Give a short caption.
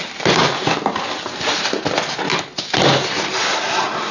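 Cardboard box being opened and unpacked by hand, with its packaging crinkling and rustling in irregular bursts.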